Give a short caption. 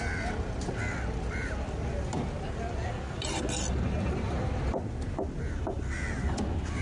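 Heavy curved knife chopping and tapping on a wooden block while a mackerel tuna is cut up.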